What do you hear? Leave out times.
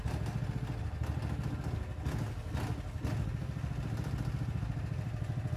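Honda GX200 single-cylinder petrol engine running steadily, driving the coconut-milk press's gearbox and screw while it is flushed with water, with a few knocks and clatters on top.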